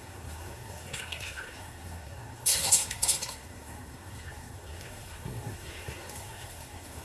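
Wet soaked rice being tipped and scraped from a bowl into a stainless steel mixer-grinder jar: a few short wet patters and scrapes, the loudest about two and a half seconds in, over a low steady hum.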